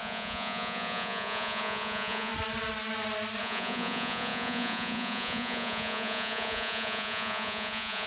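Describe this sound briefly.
3D Robotics Iris+ quadcopter hovering, its electric motors and propellers giving a buzzing whine of several tones that waver as the motor speeds adjust.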